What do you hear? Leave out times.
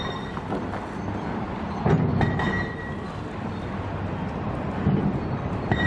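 Steady rumble of traffic and heavy machinery at a demolition site.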